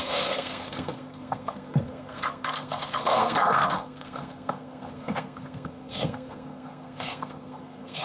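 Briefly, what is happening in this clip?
Plastic wrap rustling.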